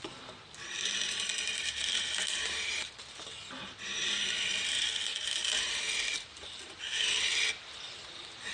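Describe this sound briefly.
A curved carving blade shaving long curls from a board as it hollows it out.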